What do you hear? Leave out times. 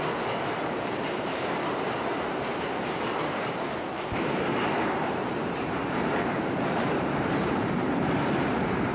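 New York City Subway R160 train pulling out of the station, its wheels clattering over the rail joints as the cars run past.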